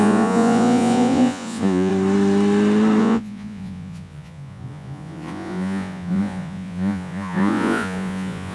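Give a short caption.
Honda Civic Type R's four-cylinder engine driven hard, revving up and dropping back again and again through gear changes and corners, with tyre squeal.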